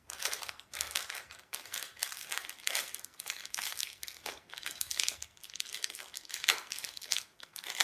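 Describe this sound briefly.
Plastic wrapper of a small chilli-challenge packet crinkling as it is handled and pulled at by hand, in irregular crackly bursts with a couple of short pauses.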